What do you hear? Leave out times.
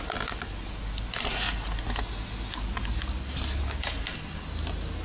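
Scattered light clicks and taps of the camera being handled and moved in closer over the workbench, over a low steady hum.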